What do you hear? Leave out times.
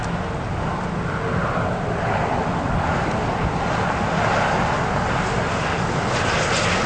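Highway traffic passing close by.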